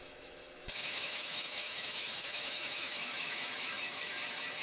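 Shop press working as its ram pushes a cylinder repair sleeve down into an engine block bore: a rapid mechanical chatter. A click about a second in starts a louder stretch that eases off around three seconds in.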